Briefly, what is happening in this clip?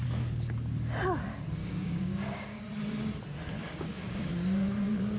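Dirt bike engine under way on a trail, the engine note rising and falling several times as the throttle is opened and eased.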